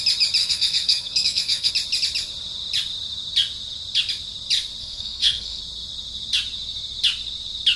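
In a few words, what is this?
bird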